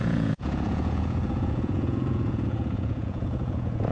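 Yamaha dirt bike engine running steadily, close to the microphone, with a brief cut in the sound about half a second in.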